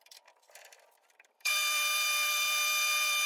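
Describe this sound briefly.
Metal lathe running in three spells with a steady, high whine, each starting and stopping abruptly, the last as a drill is brought up to brass stock in the chuck. Small clicks and taps in the pauses between runs.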